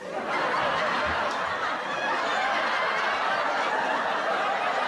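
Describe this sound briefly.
Sitcom laugh track.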